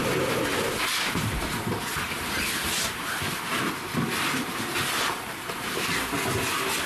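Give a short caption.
Handling sounds in a small room: scattered light knocks, clicks and rustles.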